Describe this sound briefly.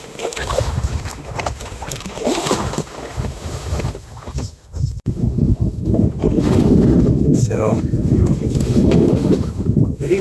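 Wind on the microphone and water splashing around an inflatable packraft as it is paddled across a lake.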